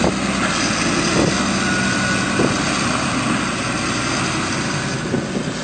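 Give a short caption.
Diesel engine of a TerraGator 8133 slurry injector running steadily as it works, with a few knocks.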